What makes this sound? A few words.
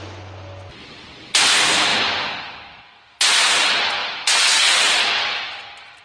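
rifle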